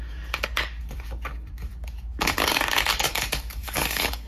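A deck of paper playing cards being shuffled by hand. There are a few scattered taps as the deck is squared, then a quick, rapid flutter of a riffle about two and a half seconds in, lasting about a second.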